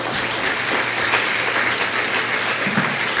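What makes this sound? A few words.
audience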